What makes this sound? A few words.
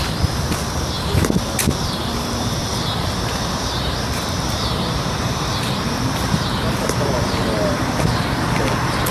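chirping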